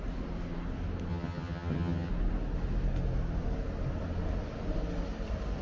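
A vehicle engine's steady low rumble with general city street noise around it.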